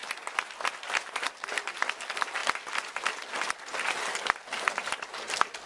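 Audience applauding: a steady patter of many hands clapping.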